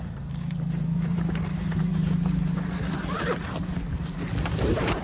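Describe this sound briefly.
Car driving, heard from inside the cabin: a steady low drone of engine and road noise.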